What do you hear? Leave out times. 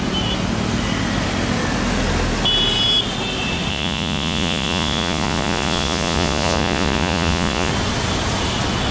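Road traffic on a wet road: motorcycles, scooters and cars passing in a steady wash of engine and tyre noise.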